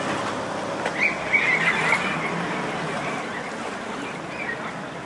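Outdoor town ambience recorded on a walk: a steady background wash of sound, with a few brief high chirps or calls about a second in.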